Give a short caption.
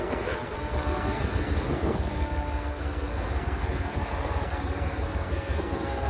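Diesel locomotive idling at a standstill: a steady low engine rumble with a faint whine that drifts slowly down in pitch.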